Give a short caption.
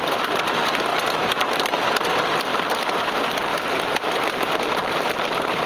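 Heavy rain falling on a car's roof and windshield, heard from inside the car: a dense steady hiss full of sharp drop impacts.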